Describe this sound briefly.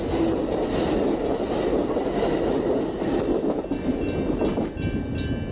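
Railroad crossing bell ringing.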